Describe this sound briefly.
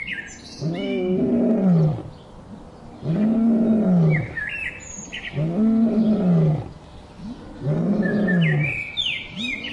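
Male lion roaring.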